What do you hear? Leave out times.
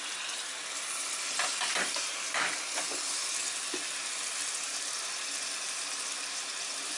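Grated garlic sizzling in oil in an aluminium mess tin as it is stirred with a wooden spatula.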